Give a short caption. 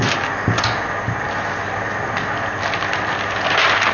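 Large scissors cutting through cloth in scattered snips and clicks over a steady background hiss.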